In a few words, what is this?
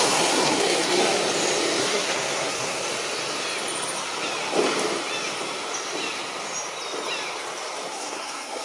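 engine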